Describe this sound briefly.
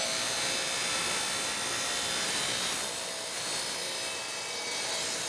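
Wet tile saw running, its diamond blade cutting through a paper-backed glass tile as the sliding tray is pushed through.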